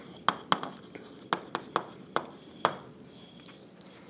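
Chalk writing on a blackboard: a string of sharp taps and short scratchy strokes, about seven, spaced irregularly over the first three seconds, then stopping.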